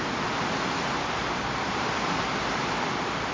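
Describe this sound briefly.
Steady rush of wind and sea water past a passenger ship under way, an even hiss with no breaks.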